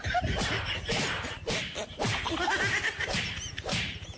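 A rapid series of slaps and smacks, hands striking a person again and again in a scuffle.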